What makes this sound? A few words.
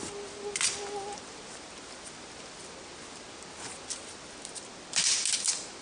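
wood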